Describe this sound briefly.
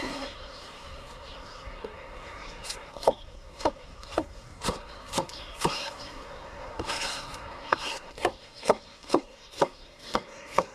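Large knife chopping vegetables on a wooden cutting board.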